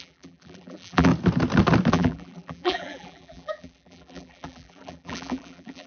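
Handling of a cardboard shoe box and tissue paper: rustling and knocking, with a loud burst of rustling about half a second in and softer handling as the box lid is pulled off near the end.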